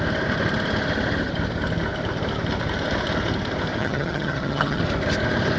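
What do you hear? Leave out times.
Boat engine idling steadily under a haze of wind and sea noise, with a few sharp clicks here and there.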